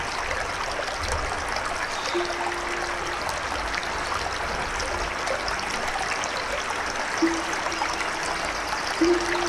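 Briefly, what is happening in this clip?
Stream water rushing and splashing steadily. A single held tone sounds over it a few times.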